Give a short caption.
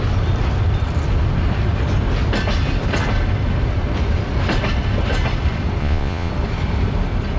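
Electric-hauled passenger train rolling slowly past: a steady low rumble with the wheels clacking over rail joints in irregular clusters of sharp clicks.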